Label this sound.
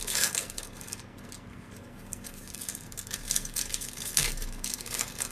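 card pack wrapper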